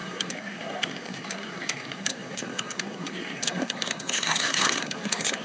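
Conventional fishing reel and rod handled during the fight with a hooked sturgeon: scattered clicks and rubs, with a louder rushing hiss from about four seconds in.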